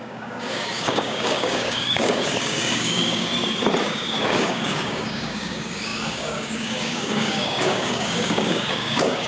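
Electric R/C monster trucks racing, with a high motor whine that rises and falls with the throttle over steady tyre noise. Several sharp knocks come as the trucks hit ramps and land.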